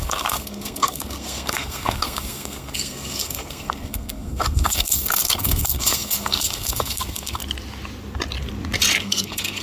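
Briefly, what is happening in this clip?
Freshly caught mackerel flapping and slapping against tarmac while it is grabbed and unhooked.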